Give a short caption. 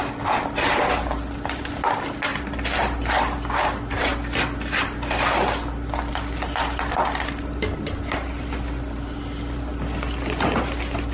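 Hands pushing and packing chunky bark orchid potting mix into a terracotta pot around the plant's roots: a long run of short, irregular scraping and rustling strokes.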